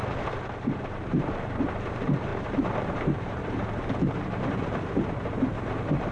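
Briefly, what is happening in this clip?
Heavy rain in a thunderstorm.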